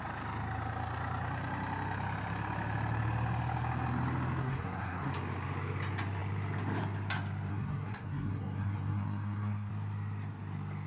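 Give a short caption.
TAFE tractor's diesel engine running steadily as it works a muddy harvested rice field, its pitch shifting a little now and then.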